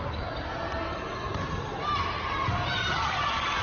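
Volleyball being struck during a rally on an indoor court, with a sharp hit of the ball about one and a half seconds in, over the steady din of players' calls in the gym.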